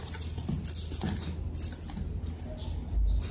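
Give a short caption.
Outdoor ambience with small birds chirping now and then and scattered light clicks over a low steady hum.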